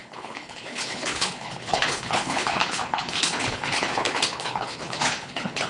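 Plastic foil toy bag crinkling and rustling as it is opened and handled, in quick irregular crackles.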